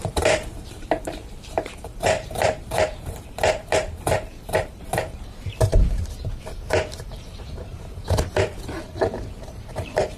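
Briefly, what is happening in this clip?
Kitchen knife chopping garlic on a plastic cutting board set on a plastic bucket lid: sharp knocks of the blade on the board, each with a short ring.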